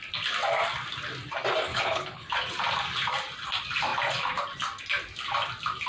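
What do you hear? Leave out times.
Hot, just-boiled water poured from a jug into a metal pot of grated ginger: a splashing, gurgling pour that begins abruptly and keeps going, its strength wavering.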